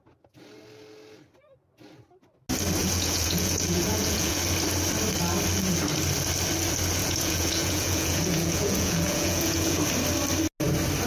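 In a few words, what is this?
frying onions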